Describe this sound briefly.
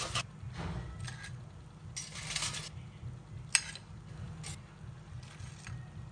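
Crisp crunching of fried shrimp toast in several short bursts over a low steady hum.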